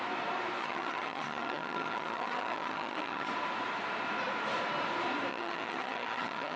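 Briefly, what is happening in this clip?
Indistinct background chatter of many people talking in an indoor hall, over a steady hum.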